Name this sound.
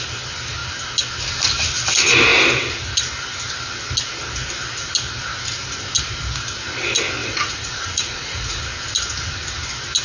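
clicking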